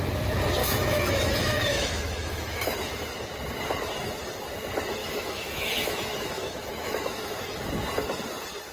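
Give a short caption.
Amtrak passenger train passing close by at speed.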